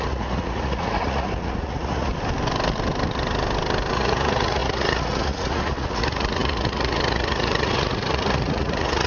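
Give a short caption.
Go-kart engine heard on board the kart, running hard through a lap, its pitch rising and falling as the revs change.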